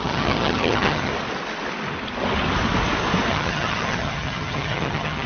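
Sea waves washing and foaming over shoreline rocks, with wind rumbling on the microphone. The wash grows a little louder about two seconds in.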